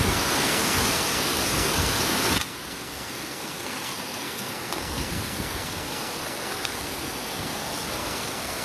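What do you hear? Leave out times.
Steady outdoor hiss with wind buffeting the microphone in a low, uneven rumble.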